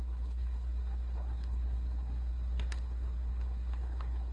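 A few faint, scattered clicks and light handling noises from a foil ramen pouch and a ceramic bowl being picked up to drink the broth, over a steady low electrical hum.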